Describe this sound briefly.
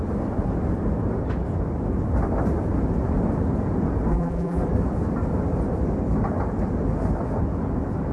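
Steady rumble of a train in motion, with a few faint clicks.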